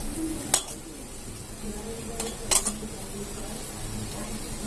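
Hand mixing spice masala into raw fish pieces in a steel bowl, with soft rubbing and handling noise. Two sharp clinks come through, one about a second in and a louder one near three seconds.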